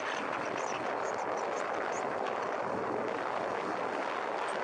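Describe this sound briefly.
Motorcycle riding at speed: a steady rush of wind on the camera microphone mixed with engine noise.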